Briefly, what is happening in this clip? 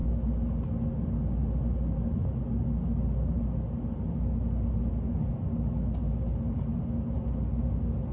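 Inside the cabin of an N700A Shinkansen train rolling slowly into a station platform: a steady low rumble.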